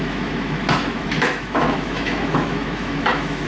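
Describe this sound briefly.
Metal oven tray clanking as it is lifted out of an electric oven and set on the stovetop, and the oven door shut.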